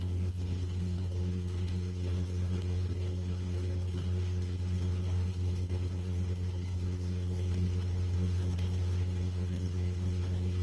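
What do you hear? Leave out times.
Self-shielded flux-cored arc welding with Lincoln Innershield NR-305 5/64-inch wire at 28.8 volts.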